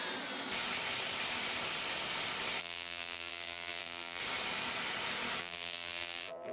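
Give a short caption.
Power drill boring holes through the steel deck plating for a chain plate, its motor speed rising and falling.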